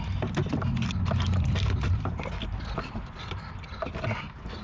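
Wiring-harness connectors being pushed into a 2007 Hummer H3's replacement PCM and latched: a run of short plastic clicks and knocks. A low rumble runs under them for the first two seconds or so.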